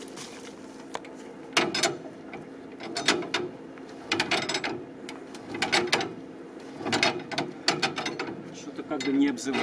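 A Willys jeep's engine is turned over by hand with the starting crank. Each pull brings a short burst of metallic clicking and rattling from the crank and engine, about seven pulls a second or so apart, and the engine does not catch.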